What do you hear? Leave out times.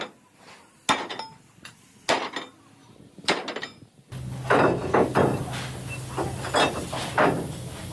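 A hand hammer striking steel in a rim repair.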